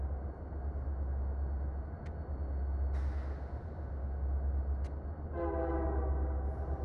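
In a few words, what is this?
train horn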